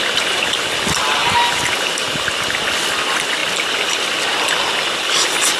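People eating at a table: scattered light clicks of chopsticks against bowls and soft chewing sounds, over a steady background hiss.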